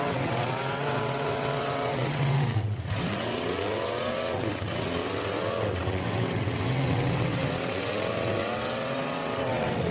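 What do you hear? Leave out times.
Several demolition derby cars' engines revving hard together, pitch climbing and falling again and again over a continuous loud din.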